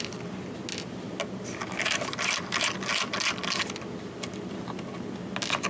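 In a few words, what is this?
screwdriver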